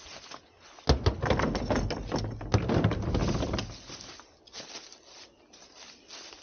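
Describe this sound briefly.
Rocks dropped into a pickup truck's bed.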